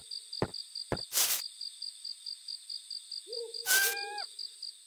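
Night ambience: insects chirping in a steady, pulsing high trill while an owl gives a low hoot about three and a half seconds in. A few sharp clicks sound in the first second and a short hiss comes at about a second and a half, and everything cuts off suddenly at the end.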